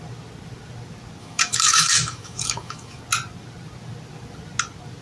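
Sharp clicks and a brief clattering rattle about one and a half seconds in, then two single clicks, from a toy steam locomotive and tender being handled and turned over in the hand.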